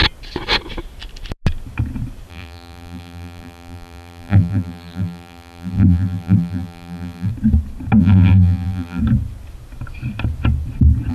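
Handling noise on a compound bow's mounted action camera as the bow is picked up and carried: irregular low rubbing knocks with scattered sharp clicks, a few clicks about half a second in and the knocking thickening from about four and a half seconds in.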